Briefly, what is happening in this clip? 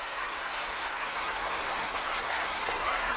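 A large audience applauding steadily, an even patter of many hands.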